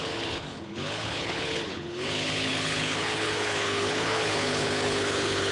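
Mud-bogging truck's engine revving hard as it ploughs through a mud pit. The revs dip briefly about one and two seconds in, then hold high and steady.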